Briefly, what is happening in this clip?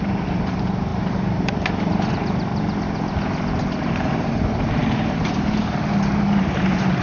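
1972 Sidewinder 18SS jet boat's 455 Oldsmobile V8, with its Berkeley jet drive, running steadily under way.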